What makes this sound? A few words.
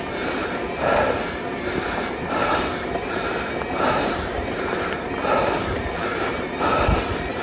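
breathing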